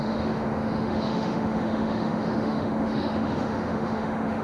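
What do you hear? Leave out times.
Many short bird chirps and calls, scattered all through, over a steady background rumble and a constant low hum.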